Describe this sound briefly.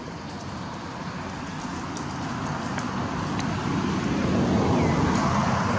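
Motor traffic passing nearby.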